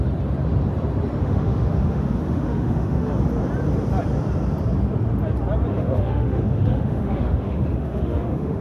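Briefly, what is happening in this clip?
Busy city street ambience: many passers-by talking over a steady low rumble of traffic.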